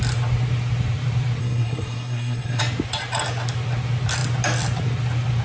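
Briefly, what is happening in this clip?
Scattered metallic clicks and clinks of a hand wrench working the nuts of U-bolts on a steel bracket, over a steady low hum.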